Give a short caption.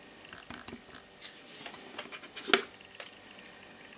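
Handling noise from smartphones being picked up and tapped.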